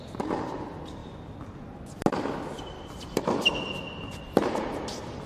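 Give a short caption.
Tennis practice rally on an indoor hard court.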